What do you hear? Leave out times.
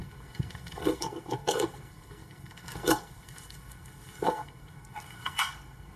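Intermittent clicks, knocks and light rattles of black plastic enclosure halves and small tools being handled and set down on a workbench cutting mat.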